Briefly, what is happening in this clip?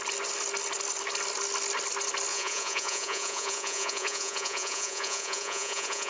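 Vibratory pump of a Bezzera Unica espresso machine running steadily with a buzzing rattle. It is pumping water at brewing pressure through the group fitted with a flow control device during an espresso shot.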